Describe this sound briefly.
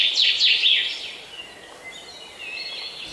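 Birds chirping and singing over and over.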